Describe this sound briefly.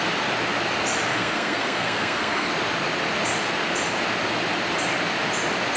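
Steady outdoor background noise, an even rush with no distinct events, and faint short high chirps scattered throughout.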